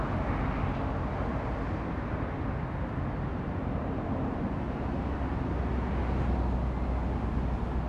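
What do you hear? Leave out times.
Steady outdoor din of passing road traffic, a wash of tyre and engine noise that swells as vehicles go by.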